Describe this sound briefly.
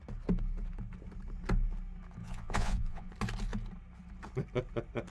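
Plastic shrink wrap being torn and crumpled off sealed trading-card boxes: irregular crinkling and crackling with sharper snaps throughout.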